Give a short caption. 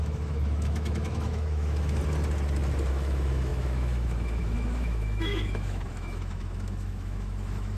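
Jeep engine running loudly as it drives a rough hill track, a steady low drone that shifts pitch a few times as it changes speed.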